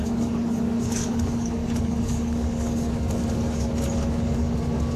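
Scania K340 coach's five-cylinder diesel and driveline running steadily at cruise, heard inside the passenger cabin: a constant hum over a low road rumble, with a few faint rattles.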